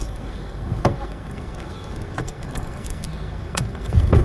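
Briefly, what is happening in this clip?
Car keys jangling with a few sharp clicks and knocks.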